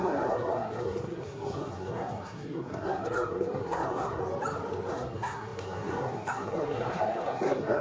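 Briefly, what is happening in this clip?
A steady low hum.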